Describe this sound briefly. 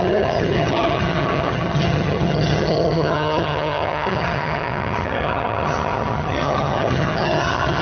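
Basketball game on an indoor court: a ball bouncing, short high sneaker squeaks and voices echoing in a large hall.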